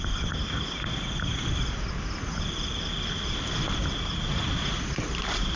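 Crickets trilling steadily: one high continuous tone that drops out briefly about two seconds in. A few faint clicks and knocks sound over it.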